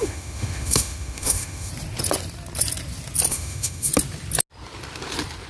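Small hand hoe (khurpi) striking and scraping dry soil while digging planting holes: a series of sharp strikes, roughly one every half second to second.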